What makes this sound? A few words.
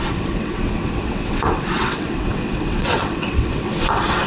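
knife chopping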